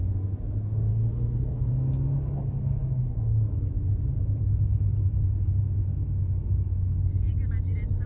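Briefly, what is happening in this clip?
Car cabin on a highway: steady road and engine rumble as the car drives along.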